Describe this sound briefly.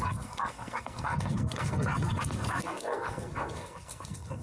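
American Staffordshire Terrier panting in quick, even breaths.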